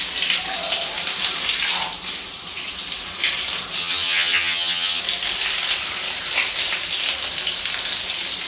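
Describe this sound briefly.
Shower spray splashing onto sock-covered feet and a tiled shower floor, a steady hiss of running water that swells and eases as the spray moves.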